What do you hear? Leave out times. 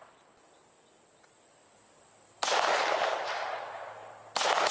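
AR-15-style semi-automatic rifle firing.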